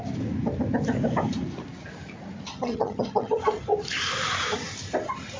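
Chickens clucking in a wire-mesh coop, with a quick run of short clucks around the middle. A brief rustling noise comes about three and a half seconds in.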